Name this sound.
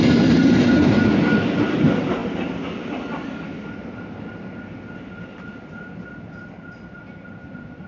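train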